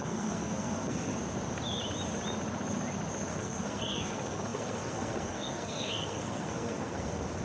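A gas torch's open yellow flame burning steadily with a soft, even rush as it heats seized metal. A few short high chirps sound about every two seconds over the faint steady background.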